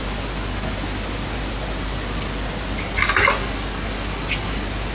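A few faint, scattered computer mouse clicks over low room hiss, with a quick group of clicks about three and a half seconds in.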